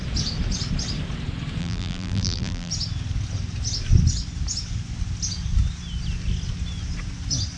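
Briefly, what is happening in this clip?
Small birds chirping again and again in short high notes, over a steady low rumble.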